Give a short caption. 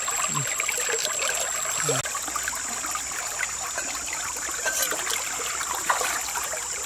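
Stream water running steadily.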